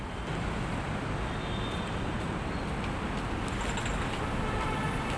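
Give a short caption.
Steady road traffic noise: a low, even rumble of motor vehicles.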